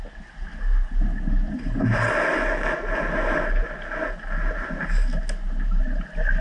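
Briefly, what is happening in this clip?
Underwater sound heard through a waterproof camera housing: a faint steady hum and murmur.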